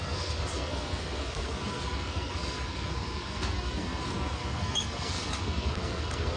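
Long Island Rail Road train running, heard from inside the car: a steady low rumble with a thin steady tone above it and a few scattered light clicks.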